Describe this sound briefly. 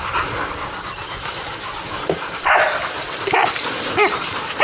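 Hunting dogs barking at a downed wild boar.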